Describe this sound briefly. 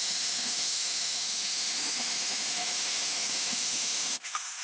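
Oxyacetylene cutting torch with a size 0 tip hissing as it cuts through a steel pipe wall.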